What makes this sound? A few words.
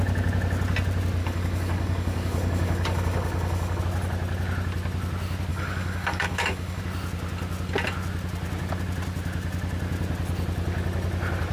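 ATV engine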